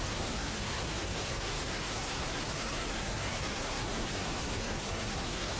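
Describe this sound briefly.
Steady, unbroken pink noise, a static hiss like a radio not tuned to a station.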